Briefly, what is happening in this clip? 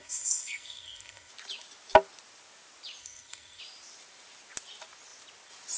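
Steel cleaver cutting ginger on a wooden chopping board.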